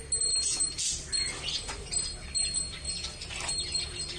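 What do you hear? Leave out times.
A plastic syringe stirring and tapping inside a plastic cup, whipping a raw egg and fish oil mixture to a froth: irregular light clicks and clinks of plastic on plastic.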